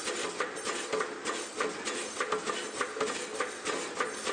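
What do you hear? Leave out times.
Semiautomatic CN wire welding machine running.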